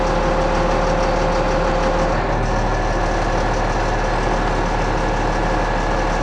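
Peterbilt 320 truck engine running at idle with its PTO-driven hydraulic pump working the hi-rail gear, the hydraulics held over the relief valve. A steady tone over the engine noise stops about two and a half seconds in and a higher steady tone takes its place.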